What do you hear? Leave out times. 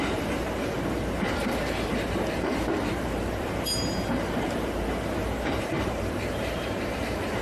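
E231-series electric commuter train heard from its cab, wheels clacking in quick pairs over rail joints a few times over a steady low running rumble.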